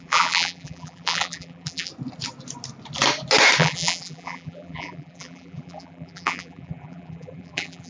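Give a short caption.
Hands handling trading cards and plastic card holders: short rustles, clicks and scrapes in irregular bursts.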